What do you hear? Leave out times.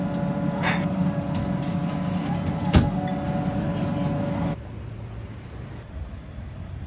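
Steady machine hum in a restaurant, with a few sharp clinks of chopsticks and a spoon against ceramic udon bowls.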